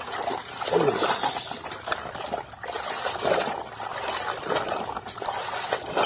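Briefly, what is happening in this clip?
Plastic toy trucks being swished and dunked by hand in a bucket of muddy water: irregular sloshing and splashing.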